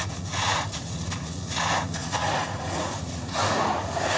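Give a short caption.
Hands crushing and crumbling clumps of coarse, stony sand, the grains falling onto a sand-covered wooden slab: a continuous dense gritty crunching with a couple of short lulls.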